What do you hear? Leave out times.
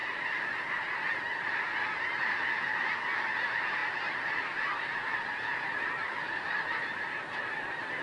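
A huge flock of snow geese calling all at once.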